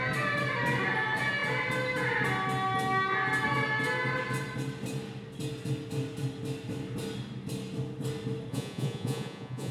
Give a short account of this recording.
Traditional festival parade, Zoom H2n MS+XY